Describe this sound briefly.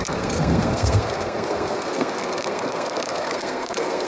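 Knife blade shaving a strip of dry wood into kindling: faint scraping and tearing strokes with scattered sharp cracks and clicks as slivers split off.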